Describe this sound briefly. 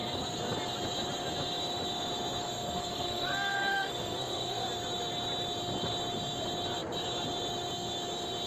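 Motorcycle engines running steadily at riding speed, with wind rush and voices over them.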